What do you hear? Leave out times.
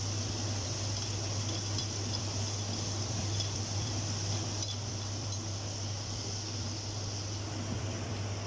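Soaked chana dal deep-frying in hot oil in a kadhai: a steady sizzling hiss that slowly eases as the lentils' moisture cooks off, with a few light clinks of a metal spoon against the wire skimmer. A steady low hum runs underneath.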